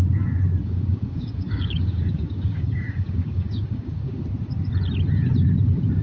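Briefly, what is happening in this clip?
Many short bird calls and chirps over a loud, uneven low rumble.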